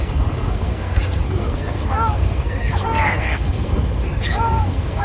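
Ruddy shelducks calling: faint, nasal, goose-like honks, each a short note that rises and falls. They come at irregular intervals, about six in all, with a couple in quick succession near the end.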